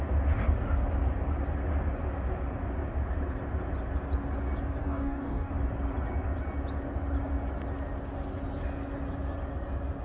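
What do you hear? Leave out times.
Low rumble of a distant Norfolk Southern oil train moving away down the tracks, slowly fading, with a steady hum throughout.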